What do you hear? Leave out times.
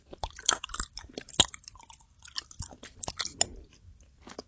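Close-miked chewing of soft, fudgy planet chocolate: a dense run of sticky, wet mouth clicks and smacks.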